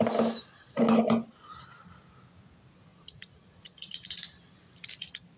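Metal lens being unscrewed from a FED-5 rangefinder's M39 screw mount: clusters of small, sharp metallic clicks and scrapes, about three to five seconds in. Two short breathy puffs come first, in the opening second and a half.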